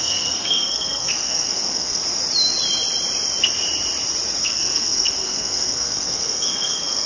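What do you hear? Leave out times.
A steady, high-pitched chorus of crickets.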